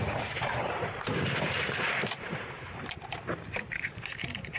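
A rifle shot at the very start rings out for a couple of seconds. Then comes a run of quick metallic clicks and clacks as the rifle's bolt is worked and it is reloaded.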